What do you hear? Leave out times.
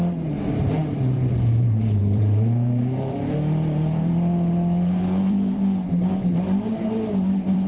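Saab rallycross car engine, fitted with individual throttle bodies, heard from inside the cabin at racing speed, revving up and dropping back through the gears again and again.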